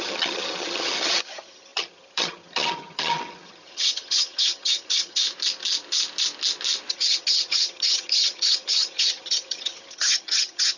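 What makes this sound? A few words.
ratchet screwdriver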